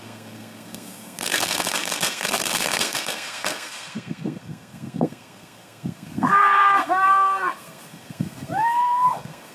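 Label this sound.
firecrackers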